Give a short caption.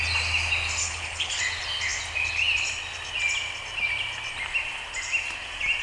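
Many forest birds chirping and trilling over a steady background hiss.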